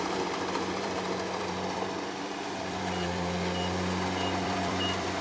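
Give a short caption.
Kubota combine harvester's diesel engine and threshing machinery running with a steady low drone.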